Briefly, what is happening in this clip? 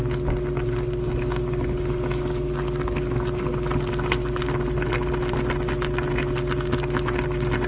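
Water boiling around shredded potato strips in a pan: a steady crackle of small popping bubbles over a constant low hum.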